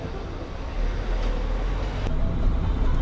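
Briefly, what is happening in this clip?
Steady low rumble of wind buffeting the microphone, mixed with street and traffic noise, as the camera moves along a town street.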